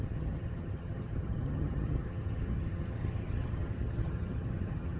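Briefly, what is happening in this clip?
Steady low road and engine rumble heard inside a moving car's cabin at highway speed. Two brief whooshes rise above it.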